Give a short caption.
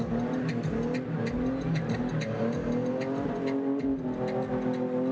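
Ford Cortina spinning car's engine held at high revs, its pitch wavering slightly up and down as the rear tyres spin and squeal. Short crackles are scattered throughout.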